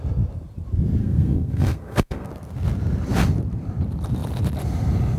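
Footsteps and rustling in dry grass, in uneven scuffs, with a brief dropout in the sound about two seconds in.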